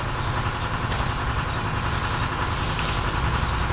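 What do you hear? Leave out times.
A steady low engine-like hum, with a steady high-pitched drone above it.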